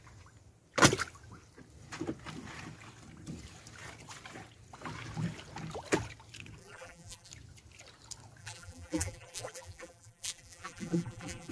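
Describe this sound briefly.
Fishing net being hauled and handled aboard a small outrigger boat: irregular knocks and clicks against the hull with water sloshing and dripping.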